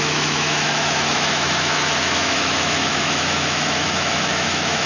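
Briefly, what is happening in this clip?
Caterpillar/Olympian G60F3 60 kW gas generator set with its Ford WSG-1068 V10 engine running steadily at its 1800 rpm generator speed, a constant low engine hum.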